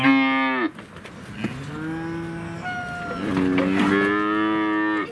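Calves mooing: three long bawls one after another, the first dropping in pitch at its end and the last the longest.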